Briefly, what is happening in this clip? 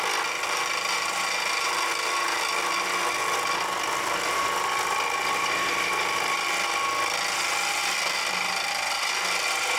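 Skew chisel cutting a spinning wooden pen blank on a wood lathe: a steady scraping hiss of shavings over the lathe's running hum.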